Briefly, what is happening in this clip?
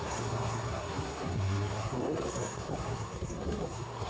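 Diesel dump truck engines running steadily at low revs while one truck's bed lifts to tip its load of soil.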